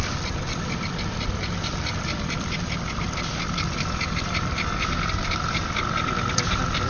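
Spinning reel being cranked, ticking quickly and evenly, about five ticks a second, over a steady low engine hum with a thin high whine.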